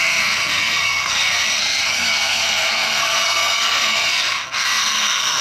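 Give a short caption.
Huina remote-control toy excavator's small electric motors whining as the boom, arm and bucket move, stopping and starting with short pauses.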